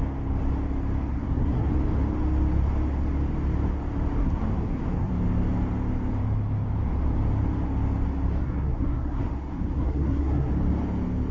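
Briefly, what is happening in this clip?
Royal Enfield 650 parallel-twin motorcycle engine running steadily under way at highway speed.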